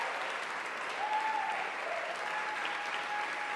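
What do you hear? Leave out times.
Audience applauding, with a few cheering voices over the clapping.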